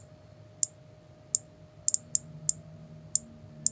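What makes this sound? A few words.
Geiger counter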